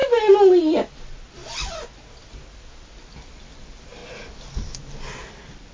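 A girl's voice off-camera, drawn out and sliding down in pitch for about a second. Then faint rustling and a soft thump follow as she moves around in the fuzzy costume.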